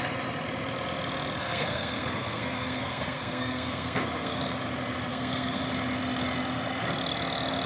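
Diesel engines of backhoe loaders at work, running steadily with a steady hum and a high whine, and a few sharp knocks.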